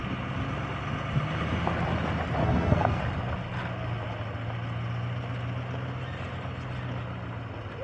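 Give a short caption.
Pickup truck engine running steadily at low speed while towing a travel trailer, a steady low hum.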